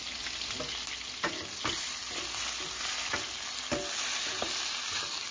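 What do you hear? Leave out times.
Chicken pieces and sliced onions sizzling in oil in a stainless steel pan, stirred with a wooden spatula that knocks and scrapes against the pan again and again.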